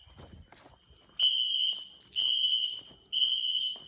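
Wheelock fire alarm horns sounding a steady high beep in the temporal-three evacuation pattern: three beeps close together, then a pause. Low rustling thumps come near the start.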